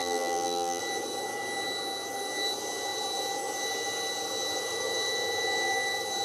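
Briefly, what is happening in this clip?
Capstone C65 microturbine running in its cool-down cycle.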